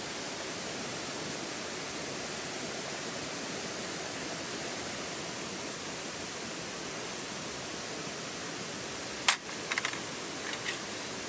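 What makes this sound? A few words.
river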